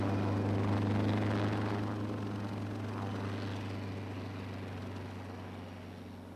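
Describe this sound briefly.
Small bubble-canopy helicopter flying low and close, its rotor beating rapidly over a steady engine drone.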